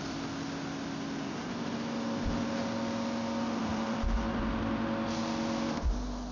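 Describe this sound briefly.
Compressed-air paint spray gun hissing steadily as it sprays automotive paint, over a steady machine hum.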